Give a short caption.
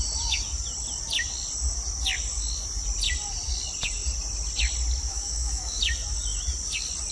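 Steady high-pitched insect chorus of crickets.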